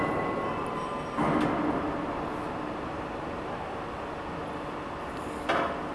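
Heavy-gauge U-channel roll forming machine running with 6 mm steel sheet in its forming rollers: a steady mechanical hum with faint high steady tones. Louder noisy surges come at the start, about one and a half seconds in, and just before the end.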